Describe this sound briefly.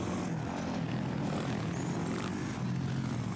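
Several racing supermoto motorcycle engines, overlapping as the bikes pass, their pitch rising and falling over and over as the riders rev hard and shift through the gears.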